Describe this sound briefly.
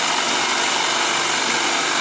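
Drill press and shop vacuum running together, a steady hum over an even rushing noise.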